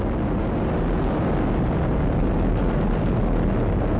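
Falcon 9 first stage's nine Merlin 1D engines, a steady, deep rumble as the rocket climbs after liftoff.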